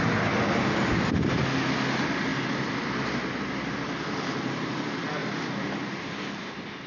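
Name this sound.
traffic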